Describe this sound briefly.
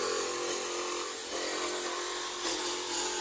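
Festool Carvex cordless jigsaw running steadily, its blade sawing through a thin boat deck.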